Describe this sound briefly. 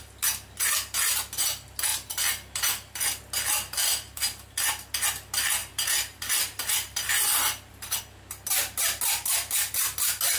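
A metal spoon scraping and clinking against a stainless-steel mesh strainer, pressing the whole spices and solids to strain chicken soup into a steel pot.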